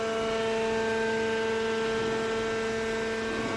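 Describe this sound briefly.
Hydraulic cardboard baler running.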